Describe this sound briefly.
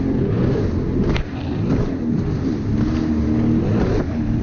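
Sea-Doo jet ski engine running at speed.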